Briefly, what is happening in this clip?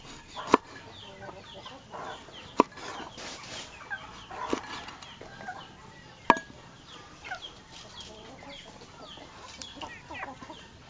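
A cleaver chopping and cutting on a wooden chopping board, a string of sharp knocks at irregular intervals, with chickens clucking in the background.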